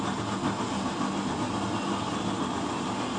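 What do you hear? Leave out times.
Homemade used-oil burner stove running with a steady blue flame: an even rushing noise with a low steady hum underneath.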